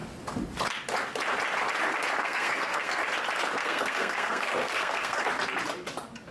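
Audience and board members applauding. The clapping starts about a second in and dies away near the end.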